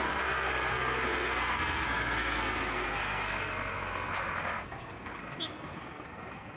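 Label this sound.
car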